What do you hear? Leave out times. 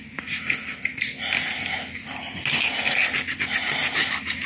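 A knife cutting a large blue catfish's fillet away from the rib cage in quick short strokes: a soft, rapid, irregular scraping of blade on flesh and rib bones.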